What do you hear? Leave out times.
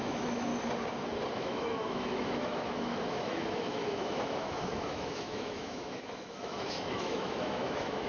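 700 series Shinkansen train departing, its cars rolling past with a steady running noise and a faint hum.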